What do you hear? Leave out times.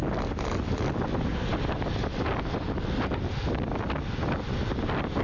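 Steady wind buffeting on the microphone of a handlebar-mounted camera on a road bike riding at race speed.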